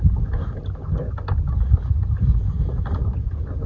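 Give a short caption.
Wind buffeting the microphone as a low, uneven rumble.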